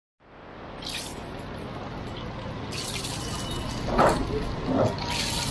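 After about a second of silence, eggs start frying in a pool of hot oil on a flat steel griddle: a steady sizzle, with a louder spatter about four seconds in as another egg goes into the oil.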